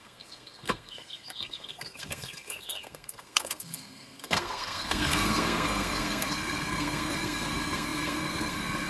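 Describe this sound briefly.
Scattered clicks and knocks.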